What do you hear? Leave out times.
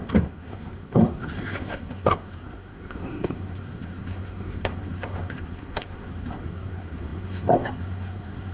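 Small metal engine-governor parts and hand tools clicking and knocking against a steel workbench as they are handled and assembled.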